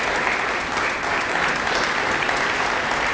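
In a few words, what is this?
audience applause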